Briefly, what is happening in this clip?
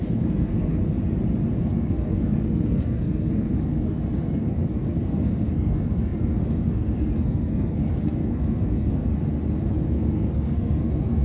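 Airliner cabin noise on approach.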